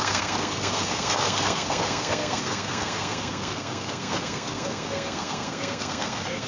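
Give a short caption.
Steady drone and rushing noise of a motorboat under way, heard from on board, with faint voices in the background.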